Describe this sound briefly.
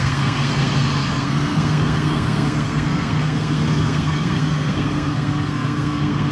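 Komatsu PC360 LC hydraulic excavator's diesel engine running steadily under working load during building demolition. Several sharp knocks and crashes come from the machine breaking up the structure.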